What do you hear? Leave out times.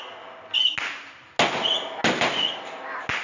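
Fireworks going off in quick succession: a dense run of sharp bangs and crackles, with short whistles between the bangs.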